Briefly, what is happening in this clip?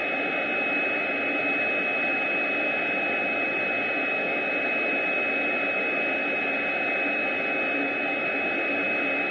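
Steady machine noise.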